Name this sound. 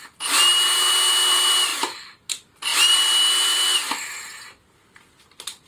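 cordless drill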